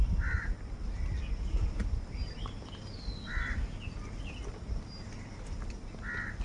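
House crows calling: three short caws about three seconds apart, with fainter calls and a few sharp clicks between, over a steady low rumble.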